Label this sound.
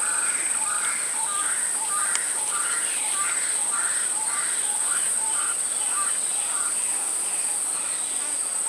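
insects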